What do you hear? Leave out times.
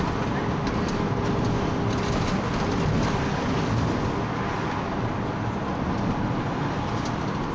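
Mercedes-Benz Sprinter minibus driving along, heard from inside the passenger cabin: steady engine and road noise with light rattles here and there.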